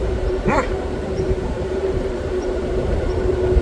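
A dog gives one short bark about a second in, over a steady low hum and background rumble.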